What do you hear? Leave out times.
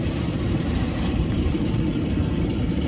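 Steady low rumble.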